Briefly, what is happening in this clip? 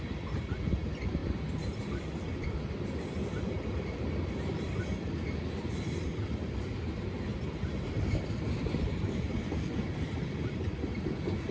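Freight train tank cars rolling past on steel wheels: a steady low rumble of wheels on rail.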